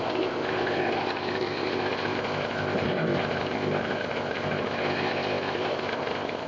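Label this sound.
car engine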